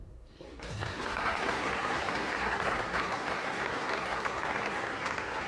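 The final sung note and piano end, and about a second later an audience starts applauding, a steady, dense clapping that carries on.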